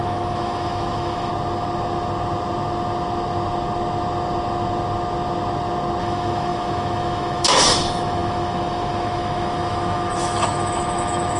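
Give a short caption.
Locomotive DC traction motor (one of six rated at 900 kW) at standstill with a steady electrical hum.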